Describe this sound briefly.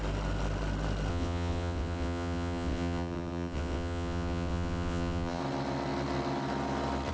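Paramotor's two-stroke engine, a Vittorazi Atom 80, running steadily in flight, with propeller and wind noise on the microphone.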